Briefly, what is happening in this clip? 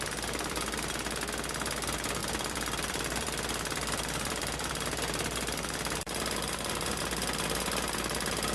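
HDD drill rig running, with a water hammer (water-driven down-the-hole percussion hammer) hammering rapidly and continuously as it drills.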